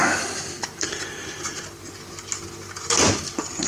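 Handling noise from the metal chassis and circuit boards of a test instrument being taken apart: a sharp click about a second in, a few faint taps, then a louder scrape and clatter near the end as the relay module is swung up.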